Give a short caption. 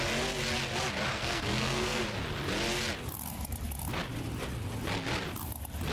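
Monster truck engine revving hard, its pitch rising and falling again and again.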